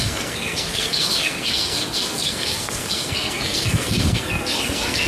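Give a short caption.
Birds chirping in a steady chatter of short, high notes in quick succession.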